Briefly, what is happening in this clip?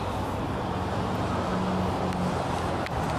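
Steady low vehicle and traffic rumble.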